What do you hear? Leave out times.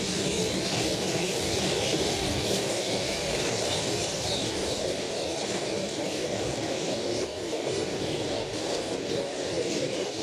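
Freight cars of a long mixed freight train rolling steadily past close by: a continuous rumble and clatter of steel wheels on the rails.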